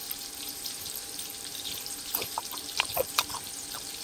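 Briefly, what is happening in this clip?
Chicken pieces frying in oil in a pan over a camp fire: a faint steady sizzle.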